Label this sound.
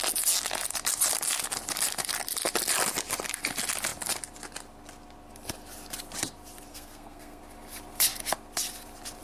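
card pack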